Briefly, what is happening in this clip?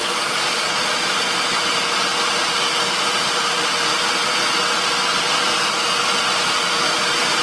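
Sebo Airbelt C3 cylinder vacuum cleaner running steadily at a reduced power setting: a loud, even rush of air with a faint steady whine.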